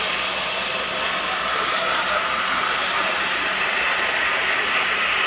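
Liquefied petroleum gas escaping under pressure from the damaged gas plant's storage tank: a steady, loud hiss that does not change.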